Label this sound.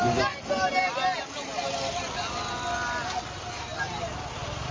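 traffic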